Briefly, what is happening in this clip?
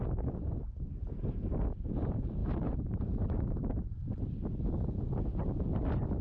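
Wind buffeting the microphone of a camera carried on a moving bicycle: a loud, rough rumble that never lets up, with irregular gusts.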